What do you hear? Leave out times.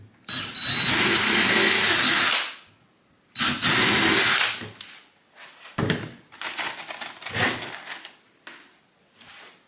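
Cordless drill boring angled pilot holes into pine 2x3 table legs for hidden screws: a few short starts.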